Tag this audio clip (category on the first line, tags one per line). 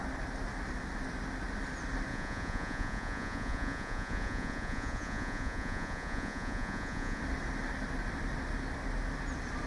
Soundscapes > Nature
phenological-recording
sound-installation
data-to-sound
modified-soundscape
raspberry-pi
nature
field-recording
Dendrophone
artistic-intervention